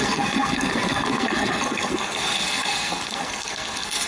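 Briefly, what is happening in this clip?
Scuba diver breathing underwater through a regulator.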